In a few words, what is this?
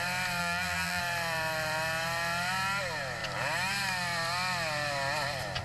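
chainsaw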